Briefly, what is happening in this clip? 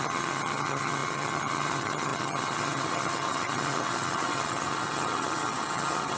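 CNC mill's spindle and end mill facing a hardened-grade 52100 tool-steel die blank, a steady high whine with a pulsing low hum, over the hiss of an air blast clearing chips.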